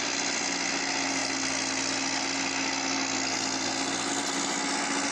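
Massey Ferguson 265 tractor's three-cylinder diesel engine working hard to pull a heavily loaded sugarcane trolley, so heavy that the front wheels lift off the ground. The engine note holds steady throughout.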